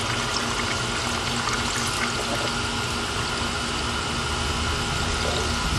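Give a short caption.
Premixed 50/50 antifreeze coolant pouring steadily from a plastic jug through a funnel into a radiator, topping it off.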